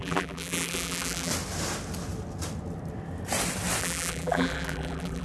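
Plastic packaging and a plastic shopping bag rustling and crinkling as party supplies are handled, with a few light knocks.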